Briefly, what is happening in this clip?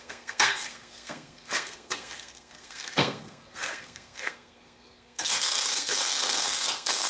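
Light metal knocks and clicks as steel pieces are handled on a steel table.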